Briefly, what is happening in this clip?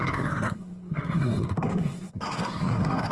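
Black Sharpie permanent marker drawn over paper in a string of short scratchy strokes with brief pauses between them, tracing an outline.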